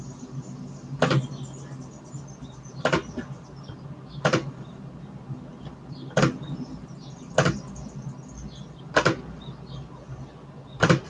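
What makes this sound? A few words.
computer clicks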